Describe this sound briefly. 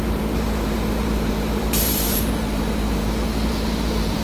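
Automatic powder-coating booth running: a steady hum and rush of air from the extraction and spray guns.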